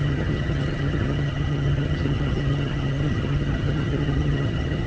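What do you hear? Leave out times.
Toronto subway train running through the tunnel, heard from inside the car: a steady rumble of wheels on track with a thin, steady high whine over it.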